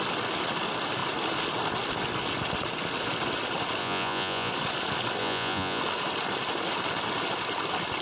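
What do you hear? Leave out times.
Small spring-fed creek running.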